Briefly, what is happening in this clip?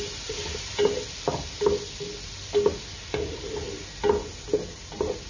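Sliced mushrooms sizzling in hot oil in a pot, with a steady frying hiss.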